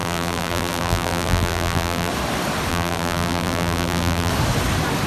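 Ocean surf breaking on a rocky shore, with water washing among the boulders: a steady rushing noise.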